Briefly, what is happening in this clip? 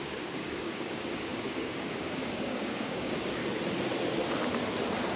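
A steady rushing noise with no clear tone or beat, growing slowly louder.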